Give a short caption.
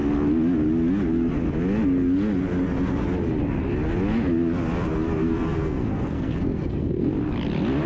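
Off-road dirt bike engine racing hard around a motocross track, heard close from on the bike, its pitch climbing and dropping over and over with the throttle and gear changes.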